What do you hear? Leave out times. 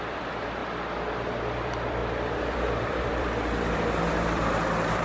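Piper Cub bush plane's piston engine and propeller on a low pass.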